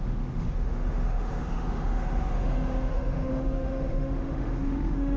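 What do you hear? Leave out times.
Porsche 911 Carrera 2 (997) flat-six engine at speed, heard inside the cabin.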